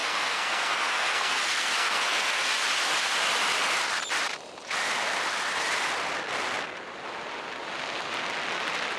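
Airflow rushing over the camera microphone during paraglider flight, a loud, steady wind noise that briefly eases about halfway through.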